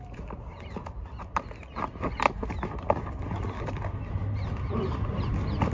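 A knife slitting the packing tape along the top seam of a cardboard box: scattered scrapes and clicks, then a steadier scraping from about three and a half seconds in.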